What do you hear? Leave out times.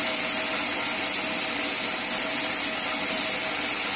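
Sawmill band saw running and cutting a teak log.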